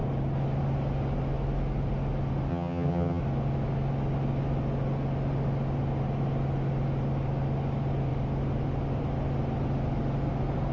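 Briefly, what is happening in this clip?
Robinson R44 Raven II helicopter heard from inside the cabin while hovering: its six-cylinder Lycoming piston engine and rotors make a steady drone with a strong low hum, unchanging throughout.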